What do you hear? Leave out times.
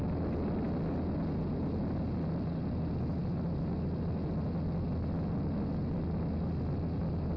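Scheibe C-Falke motor glider in flight, heard from inside the cockpit.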